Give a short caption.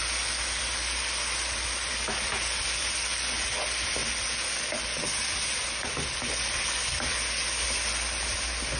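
Shrimp and scallops sizzling steadily in a hot pan, with a few sharp clicks as a spatula stirs them and knocks against the pan.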